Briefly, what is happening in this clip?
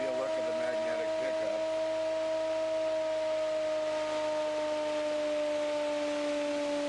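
Bedini-Cole window motor, an ironless motor with coils switched by magnetic pickups, running with a steady high-pitched whine.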